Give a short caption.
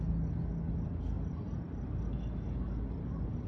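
Outdoor hilltop ambience.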